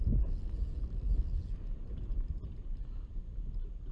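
Low, steady rumble of wind and water around a small fishing boat at sea, with one dull thump just after the start.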